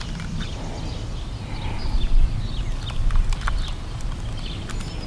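Light, irregular clicks and ticks from a new Ancient Mariner 6000 baitcasting reel being handled and turned over in the hands. Low wind rumble on the microphone comes in from about one and a half seconds in.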